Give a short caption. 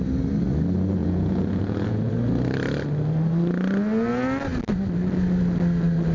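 Motorcycle engine heard from the rider's seat, running at steady cruising revs.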